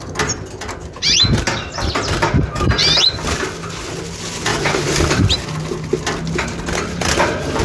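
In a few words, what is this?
great tit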